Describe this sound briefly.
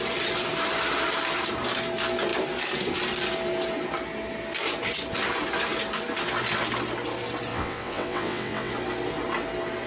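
Upright bagless vacuum cleaner running over carpet with a steady motor whine, while small debris is sucked up in many sharp, irregular clicks and crunches.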